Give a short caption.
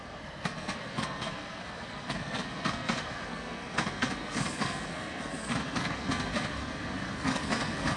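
A heritage diesel multiple unit passes by on the line: its engines run and its wheels click rapidly over the rail joints.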